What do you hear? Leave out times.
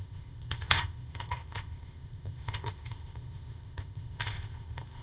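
Scattered light clicks and taps at a drawing desk.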